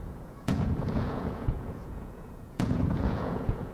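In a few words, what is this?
fireworks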